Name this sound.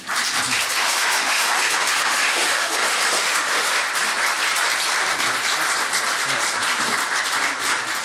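applause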